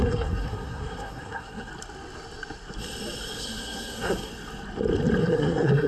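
Water gurgling and sloshing, growing louder with a rushing surge about five seconds in.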